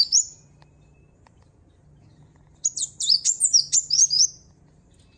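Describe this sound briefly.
Cinereous tit (gelatik batu) singing.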